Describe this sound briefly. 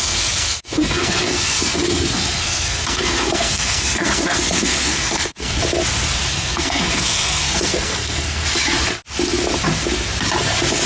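A metal spatula stirring and scraping in a metal wok, with irregular knocks and clinks over bubbling, sizzling liquid as sweet potato chunks are turned.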